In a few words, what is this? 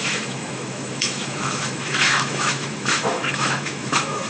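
clicks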